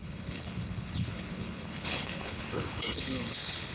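A spoon stirring chicken in a clay pot over a wood fire, scraping and clicking against the pot over a steady sizzle; the stirring grows louder in the last second.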